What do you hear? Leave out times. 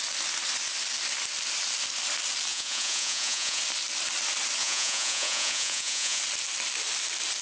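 Marbled Hanwoo beef slices sizzling steadily on a hot grill pan, with occasional faint clicks of tongs against the pan.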